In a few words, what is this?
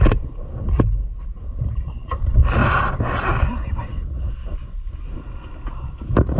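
wind noise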